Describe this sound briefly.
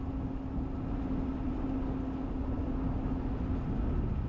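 A vehicle driving on a road, with a steady engine drone and road noise.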